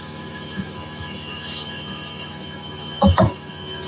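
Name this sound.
clicks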